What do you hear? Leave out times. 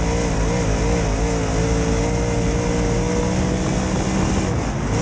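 Dirt late model race car's V8 engine heard from inside the cockpit, running hard. Its pitch climbs steadily.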